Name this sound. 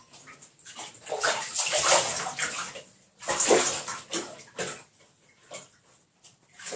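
bobcat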